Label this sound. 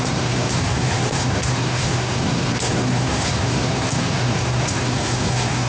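knitting needles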